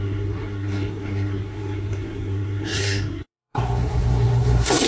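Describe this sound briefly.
A toilet flushing.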